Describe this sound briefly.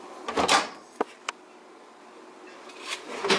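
Microwave oven in use: clunks and rattles of its door and a glass bowl, several times.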